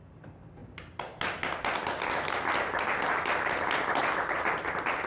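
Small audience applauding. After a quiet start, a few single claps come about half a second in, then steady clapping fills the rest.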